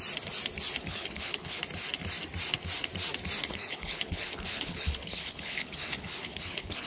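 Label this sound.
carpet brush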